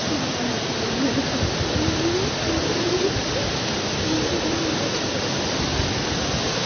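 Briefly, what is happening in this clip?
Steady rush of a waterfall and the rocky stream below it.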